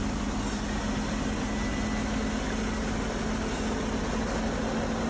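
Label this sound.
motor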